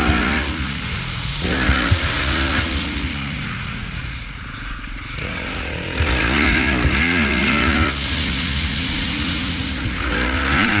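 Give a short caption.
2015 Yamaha YZ250F's 250 cc four-stroke single-cylinder engine revving hard and backing off again and again as the bike is ridden around a motocross track, its pitch climbing through each gear and dropping at each shift or closed throttle. Gusts of wind rushing over the helmet camera come and go over it.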